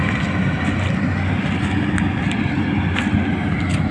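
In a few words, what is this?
combine harvester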